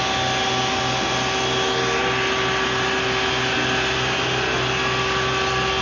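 Isuzu water tanker truck running its pump while the roof-mounted water cannon sprays a jet: a loud, steady rushing noise with a steady whine and a low beat about three times a second.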